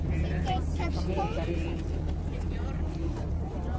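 People talking among themselves over a steady low engine drone.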